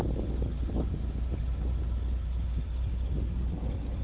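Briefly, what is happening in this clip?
A 2017 GM L83 5.3-litre V8, swapped into a Jeep Wrangler LJ, idling steadily. Wind gusts on the microphone now and then.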